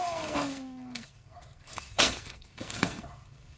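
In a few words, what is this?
voice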